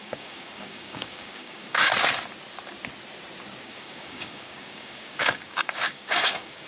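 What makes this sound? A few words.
knocks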